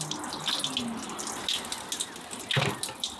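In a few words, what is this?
water tap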